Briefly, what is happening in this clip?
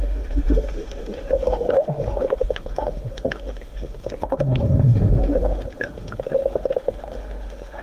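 Muffled water noise heard underwater: gurgling and sloshing with a low rumble, and frequent small clicks and knocks as the net and its catch move past.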